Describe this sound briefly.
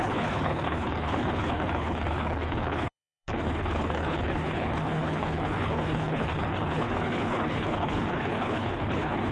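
Cessna 172 Skyhawk's piston engine and propeller at takeoff power through the takeoff roll and lift-off: a loud, steady drone heard inside the cockpit.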